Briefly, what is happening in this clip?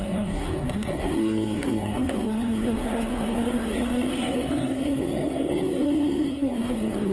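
Honda S2000's high-revving 2.0-litre four-cylinder engine heard from inside the cabin under hard acceleration on track.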